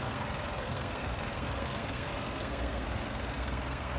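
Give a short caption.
2022 Audi SQ5 Sportback's turbocharged V6 engine running steadily.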